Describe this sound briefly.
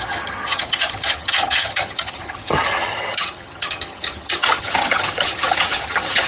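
Irregular clicks, scrapes and rustling of gloved hands working the wiring box of a circulator pump, handling wires and small metal parts.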